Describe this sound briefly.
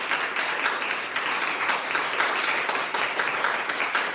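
Small audience applauding steadily, individual hand claps packed densely together.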